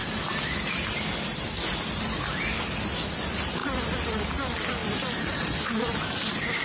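Steady high-pitched drone of insects such as cicadas or crickets, with one sharp click about three and a half seconds in and a few faint short chirps.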